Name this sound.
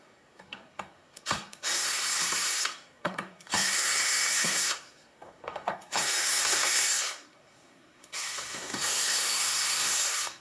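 electric screwdriver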